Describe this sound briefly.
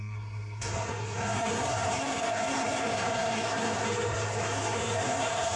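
Motor-driven lift mechanism of a pop-up deck barbecue retracting. There is an uneven low rumble.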